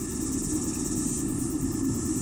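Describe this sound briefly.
Outdoor ambience: a steady, high-pitched chirring of insects in the background, over a low steady rumble.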